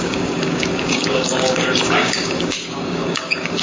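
Sauce simmering in a wok with a steady sizzle, then a spoon clinking against a glass bowl several times in the second half as cornstarch slurry is scraped into the pan.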